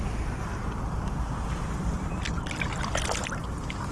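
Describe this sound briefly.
Wind rumbling on the microphone.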